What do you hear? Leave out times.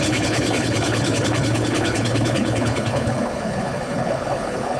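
Boring bar in a machine spindle cutting a large hole through a duplex stainless steel boiler shell.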